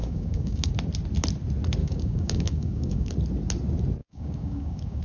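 Wood campfire crackling: irregular sharp pops and snaps over a low steady background.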